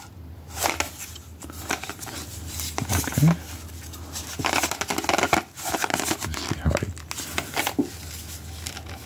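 Corrugated cardboard handled and picked at with cotton-gloved fingers: scratchy rustling and scraping with short tearing sounds, busiest in the second half.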